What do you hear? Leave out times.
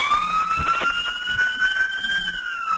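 Emergency-vehicle siren wailing.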